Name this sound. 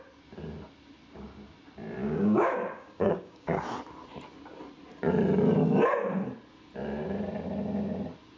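dog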